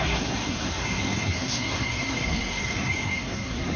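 Steady airliner cabin noise inside a Boeing 777-300ER: an even low rush of air and engine noise, with a faint thin high tone through most of it. A PA voice trails off just at the start.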